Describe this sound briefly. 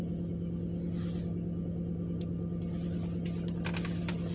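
Steady hum of a car running, heard inside the cabin, with a few light clicks.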